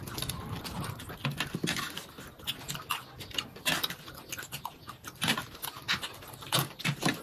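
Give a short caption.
Metal forks and spoons clinking and scraping against plates in irregular, sharp clicks, with chewing sounds from eating.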